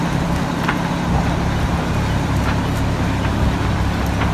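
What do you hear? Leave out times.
Engine of a heavy towing vehicle running steadily as it hauls a trailer carrying a catamaran, growing slowly quieter as the rig moves off.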